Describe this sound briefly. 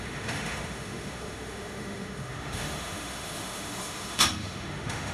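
Automatic plastic film winder running.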